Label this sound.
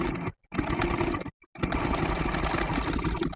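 sewing machine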